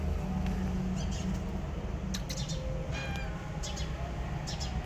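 Four short, high animal calls, the first about two seconds in and then roughly one a second, over a steady low rumble.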